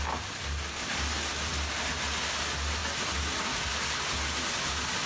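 Leafy bath brooms (veniks) swishing and rustling as they are waved and patted over a person lying on the steam-room bench: a rustling hiss that swells several times and drops away near the end.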